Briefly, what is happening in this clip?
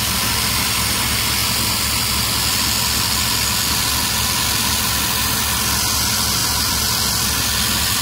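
Small RC car's electric motor and gears running at a steady speed, with an even whirring hiss.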